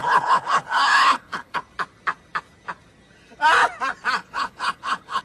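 A man laughing hard in a long run of short pulses, about four a second. The pulses die away, then break out loudly again about three and a half seconds in.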